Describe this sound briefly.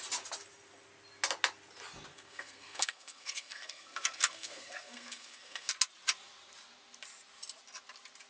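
Irregular clicks, taps and light metallic clinks from handling tools, timber and an aluminium angle plate, over a faint steady hum.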